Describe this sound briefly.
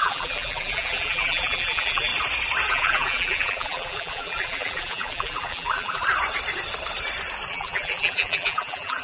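Recorded nature ambience.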